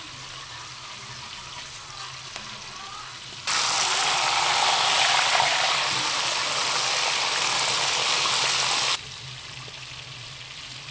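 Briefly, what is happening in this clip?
Whole fish frying in shallow oil in a wide steel pan, a steady sizzle of bubbling oil.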